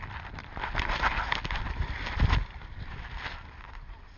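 Muffled, irregular rustling and knocking from a hand-held GoPro in its waterproof housing, its lens wet or under muddy water, with a sudden louder burst near the end.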